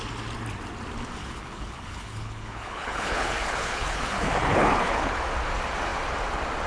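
Sea waves washing onto a beach: a low hiss that grows louder about two and a half seconds in and swells to a peak around the middle.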